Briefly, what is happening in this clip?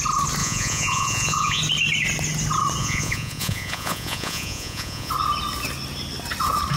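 Birds calling.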